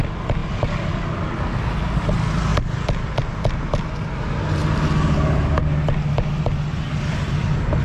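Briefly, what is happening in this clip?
A cleaver chopping grilled meat on a chopping block.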